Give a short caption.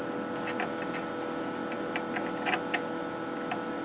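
Irregular light clicks and ticks from turning the horizontal drive control on the back of a vintage valve TV set, over a steady hum of several tones from the running equipment.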